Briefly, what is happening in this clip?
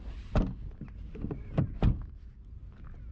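Mercedes-Benz sedan doors being handled: a series of sharp thunks and latch clicks.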